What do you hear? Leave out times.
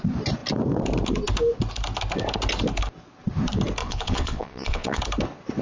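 Dense crackling clicks in clusters, picked up by a doorbell camera's microphone as a person walks through snow.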